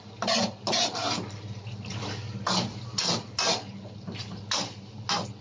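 Metal ladle scraping and knocking against a metal wok while stirring chunks of pork and potato in thick sauce, in a series of separate strokes about every half second to a second.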